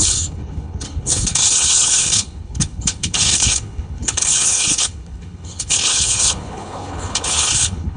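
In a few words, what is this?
welder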